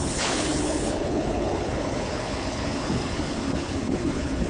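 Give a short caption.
Double Deutsche Bahn ICE-T electric tilting train pulling away from the platform.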